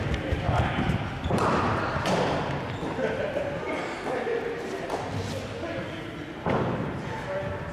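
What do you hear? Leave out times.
Chatter of voices echoing in an indoor sports hall, broken by a few sharp knocks of cricket balls striking bats and bouncing on the hall floor.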